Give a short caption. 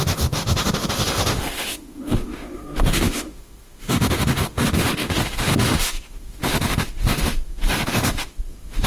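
Wooden graphite pencil writing on lined paper, close to the microphone: scratchy strokes in short irregular runs with brief pauses between words.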